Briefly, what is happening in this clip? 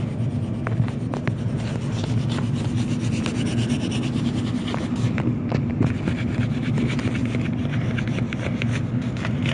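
Pencil shading on paper: soft, repeated scratching and rubbing of graphite strokes, broken by a few sharp taps, over a steady low hum.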